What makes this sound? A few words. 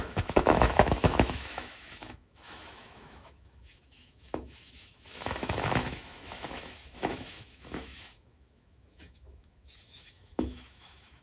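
baking soda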